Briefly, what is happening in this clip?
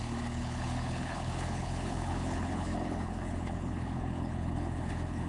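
Large industrial wood chipper's diesel engine running under load while logs and brush are fed into it, with a steady machine noise.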